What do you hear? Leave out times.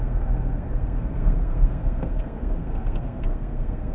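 A Toyota Fortuner's 2.8-litre 1GD-FTV four-cylinder turbo-diesel running on the move, under steady road and tyre rumble.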